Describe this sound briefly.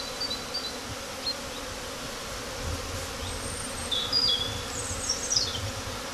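Honeybees buzzing in flight in front of the hive entrances, a steady hum throughout. Birds chirp now and then.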